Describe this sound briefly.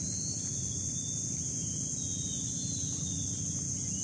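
Steady high-pitched insect chorus.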